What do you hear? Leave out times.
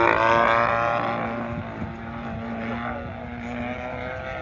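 Radio-controlled Extra NG aerobatic model airplane in flight, its motor and propeller droning with a pitch that rises and falls through the manoeuvres.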